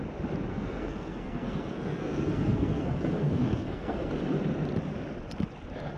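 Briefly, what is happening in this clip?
Sea waves washing and splashing against the boulders of a rocky breakwater, with wind buffeting the microphone.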